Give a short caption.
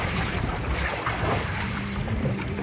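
Wind buffeting the microphone over the rush and splash of choppy sea against an outrigger boat's hull and floats as it runs along, in gusty surges.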